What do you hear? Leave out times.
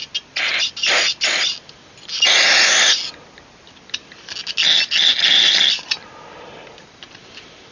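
Aerosol cleaner sprayed through a red extension straw into the passages of a small-engine carburetor, in a series of short hissing bursts.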